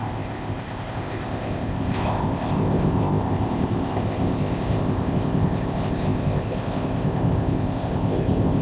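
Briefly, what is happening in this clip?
Ocean surf breaking and washing up the beach, with wind on the microphone.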